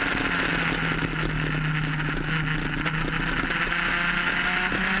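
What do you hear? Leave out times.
Sports motorcycle engine heard from on board while riding, over a rush of wind noise.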